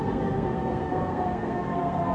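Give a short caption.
Kawasaki C151 MRT train's traction motors whining inside the car, the whine falling slowly in pitch as the train slows, over a steady rumble of wheels on track.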